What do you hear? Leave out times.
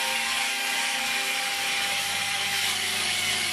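Electric drill running steadily with a long twist bit boring into the edge of a wooden door: a constant motor whine over the grinding noise of the bit cutting through the wood.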